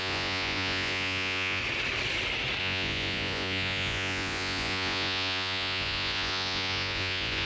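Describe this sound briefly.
Garden hose spray hissing steadily as the water stream hits an air-conditioner condenser coil, rinsing the coil cleaner out of the fins.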